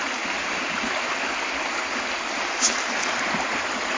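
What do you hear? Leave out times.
Shallow, rocky woodland stream flowing over stones and small cascades: a steady, even rush of running water.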